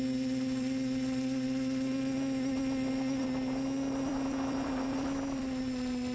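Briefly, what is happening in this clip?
Disco Pro multirotor's electric motors and propellers humming steadily in flight, heard from the camera on board, the pitch dipping slightly a few times as the throttle changes.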